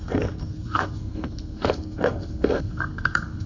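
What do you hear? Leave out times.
A chunk of chalk crunching between the teeth as it is bitten and chewed close to the microphone.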